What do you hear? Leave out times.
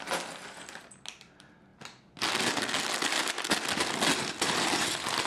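Plastic bag of Lego bricks crinkling as it is torn open and handled.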